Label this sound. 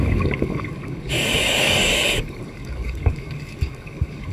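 scuba regulator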